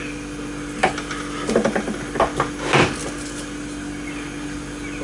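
A few short sharp metallic clicks and knocks, the loudest about three seconds in, as a Lorch AII lathe's tailstock is wound in to press a bush home into the spindle nose, over a steady low hum.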